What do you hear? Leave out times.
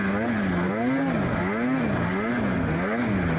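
Polaris 850 two-stroke mountain snowmobile engine revving hard.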